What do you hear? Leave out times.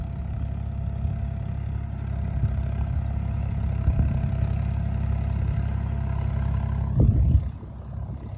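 Swaraj 963 FE 4WD tractor's diesel engine running steadily under heavy load while pulling a deep-set three-bottom mouldboard plough through the soil.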